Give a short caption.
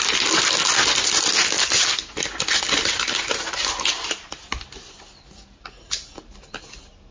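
Thin plastic bread wrapper crinkling and tearing as it is handled and opened.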